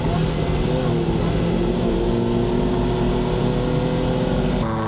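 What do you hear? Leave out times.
Side-by-side racing engines heard from inside the cab at full race pace.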